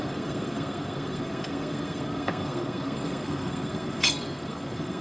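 Seafood paella broth simmering in a wide paella pan on a gas stove, a steady bubbling hiss. A single sharp clink sounds about four seconds in.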